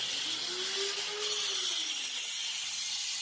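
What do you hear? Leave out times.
A tool working the face of a marble statue: a steady, harsh scraping hiss with a low hum that wavers up and down in pitch.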